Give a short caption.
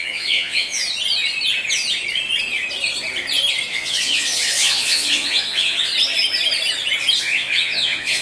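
Cucak hijau (greater green leafbird) singing a fast, unbroken stream of high chirps and trills.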